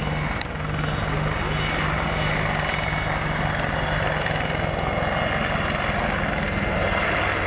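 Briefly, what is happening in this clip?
AH-64 Apache attack helicopter flying past low, its rotor and turbine sound steady.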